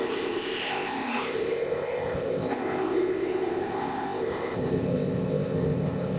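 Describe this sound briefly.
Ford Falcon GT's 5.4 L DOHC V8, heard from inside the cabin, pulling hard from a rolling start with its pitch climbing.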